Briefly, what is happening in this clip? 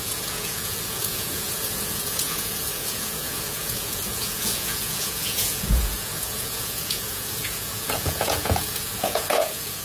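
Bitter gourd, egg and chillies sizzling steadily in a frying pan, with a few sharp metal clinks and knocks from the cooking utensil and the pan's lid.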